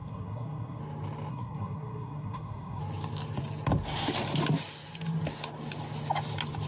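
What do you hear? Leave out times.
Cardboard product box handled by gloved hands: a few sharp knocks and taps as it is turned, set down and opened.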